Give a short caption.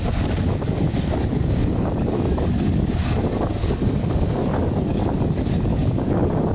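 Freight train cars loaded with truck trailers rolling past, a steady dense rumble of wheels on rail, with strong wind buffeting the microphone.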